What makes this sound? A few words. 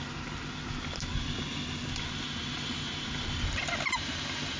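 electric kettle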